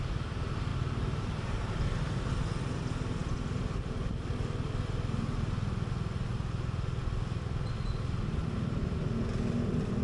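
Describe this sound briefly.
Motorcycle engine running while riding along.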